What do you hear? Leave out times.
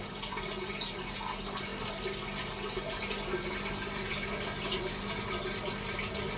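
Water trickling steadily through the PVC pipes of a hydroponic growing system, over a steady low hum.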